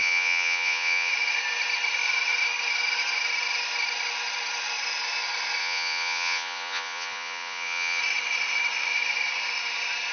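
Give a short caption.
Bandsaw running with its blade cutting through a bigleaf maple log fed on a sled jig, milling boards off the log.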